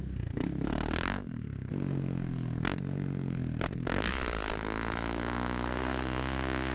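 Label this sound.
motorcycle engine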